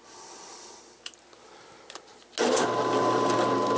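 Benchtop drill press switched on about two and a half seconds in, its motor then running steadily with a low hum and a thin steady whine. A couple of faint clicks come before it starts.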